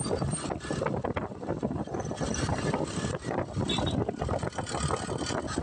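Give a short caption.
Motorcycle tricycle running along a paved road: steady engine and road noise, with wind buffeting the microphone.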